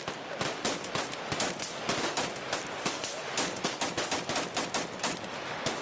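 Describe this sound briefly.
Dense, rapid rifle fire from several guns at once.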